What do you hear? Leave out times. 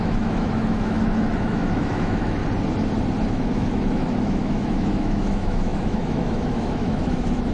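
Steady engine and road noise of a vehicle driving along a road, heard from inside its cabin.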